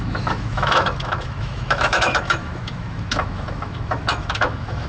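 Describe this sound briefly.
Ratchet wrench clicking in short runs as 10 mm locking nuts are tightened up under a lawn tractor's rear fender, with a few louder bursts of ratcheting and handling, over a steady low hum.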